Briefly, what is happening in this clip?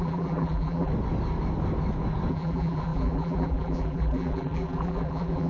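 A fishing boat's engine running steadily, a constant low drone with no change in speed.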